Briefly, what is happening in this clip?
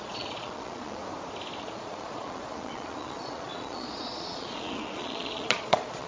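A small songbird singing, two phrases of high whistled notes and short buzzy trills, over faint outdoor hiss.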